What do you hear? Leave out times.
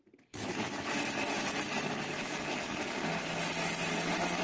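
An electric mixer-grinder (mixie) has its lid fitted with a few light knocks.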